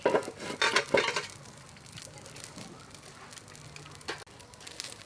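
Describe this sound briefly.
Scallops topped with glass noodles sizzling and crackling on a wire grill over a clay charcoal stove, with a light clink of metal tongs.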